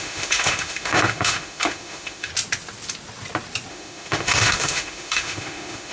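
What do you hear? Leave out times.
Small scattered clicks and knocks of plastic and aluminium RC-car parts being handled and pressed together on a small chassis.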